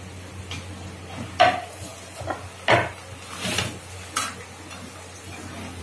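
A metal ladle knocking and scraping against a frying pan as fried chicken pakora pieces are scooped out of the hot oil: about six separate clinks and scrapes, the loudest about one and a half and two and a half seconds in, with a faint sizzle of the frying oil underneath.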